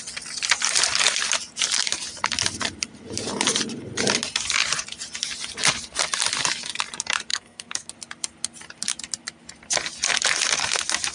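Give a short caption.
Plastic courier mailer and its inner packaging being handled and torn open by hand: a continuous crackle of crinkling plastic.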